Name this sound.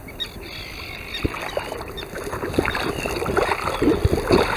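water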